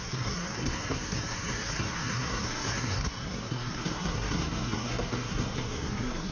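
Chevrolet Trailblazer Z71 SUV driving on the road: a steady rush of tyre, wind and engine noise.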